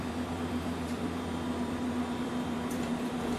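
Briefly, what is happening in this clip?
Interior running noise of a Hiroshima Electric Railway 800-series tram: a loud, steady hum.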